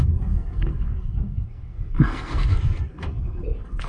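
Wind rumbling on the microphone out on open water, with a sharp tap and a brief hiss about halfway through and a lighter tap a second later.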